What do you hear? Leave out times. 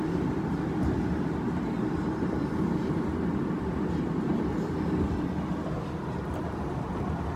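Steady road and engine noise inside a car's cabin while it is driven at speed, a low even rumble with tyre hiss.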